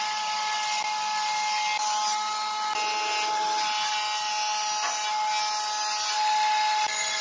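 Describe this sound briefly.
A steady high hum with hiss, with a few sharp taps of hand tools and boards knocking on a wooden workbench.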